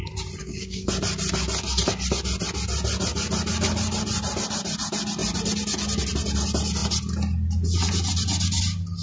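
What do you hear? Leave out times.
Fingers rubbing and blending pastel on paper.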